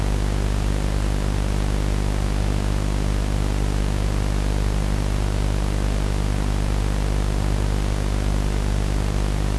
VHS VCR hum B
VHS Hum made in audacity when playing around with frequencies
vcr, vhs, 80s